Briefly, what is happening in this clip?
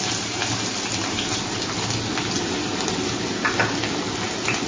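Chopped onions frying in hot oil in a kadai: a steady sizzling hiss with scattered crackling pops, easing slightly as it goes.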